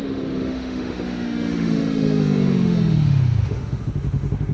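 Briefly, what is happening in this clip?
Yamaha YZF-R3 parallel-twin with an Akrapovic GP slip-on exhaust growing louder as it closes in.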